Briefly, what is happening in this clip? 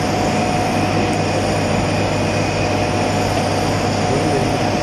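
Steady hum of running workshop machinery.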